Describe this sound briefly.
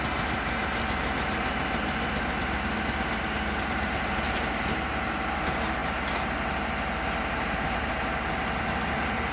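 Tata Hitachi 200 excavator's diesel engine running steadily under the machine's own power as it drives off a flatbed trailer.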